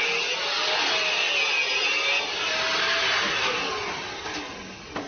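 Stick (manual arc) welding on a steel square-pipe frame: the electrode's arc crackling and hissing steadily with a faint wavering whine, dying away near the end as the weld stops.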